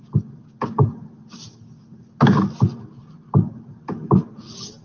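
A run of about eight irregular knocks and clicks, the loudest about two and a half seconds in, with two soft hisses between them.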